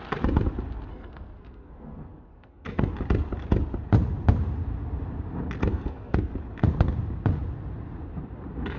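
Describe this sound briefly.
Aerial fireworks display: a loud crackling hiss from bursting shells fades to a brief lull.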